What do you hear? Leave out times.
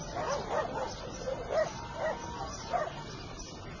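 A dog whining and yelping in short, wavering calls that glide up and down in pitch, over a steady background hiss.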